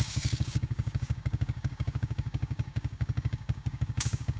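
A small engine running steadily with a fast, even, low pulse, and a single sharp crack about four seconds in.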